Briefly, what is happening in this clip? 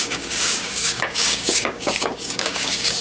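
A sheet of white cardstock being folded in half and rubbed flat by hand: repeated papery swishes of the palm sliding over the card.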